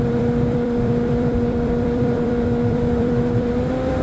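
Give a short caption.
Electric motor and propeller of a Falcon Evo FPV flying wing at steady cruise throttle, heard through the onboard camera's microphone as one held, droning whine over wind rush.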